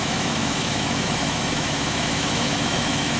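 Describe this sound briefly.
Rotax 912 aircraft engines of a spherical airship running steadily on the ground, turning its ducted propellers, one even drone with no change in pitch.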